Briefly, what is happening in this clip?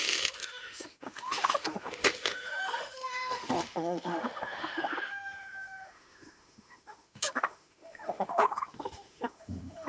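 A flock of chickens clucking and calling as they feed.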